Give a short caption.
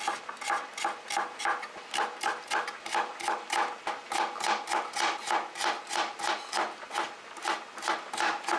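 Chef's knife slicing a carrot on a plastic cutting board.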